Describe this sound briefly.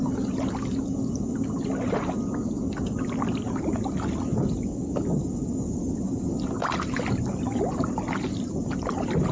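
Kayak paddle strokes: soft splashes, drips and small knocks at irregular intervals, over a steady high drone of insects and a faint steady low hum.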